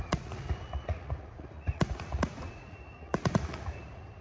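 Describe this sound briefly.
Aerial fireworks display.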